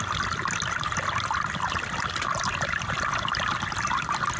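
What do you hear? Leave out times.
Scattered short bird chirps over quiet outdoor ambience.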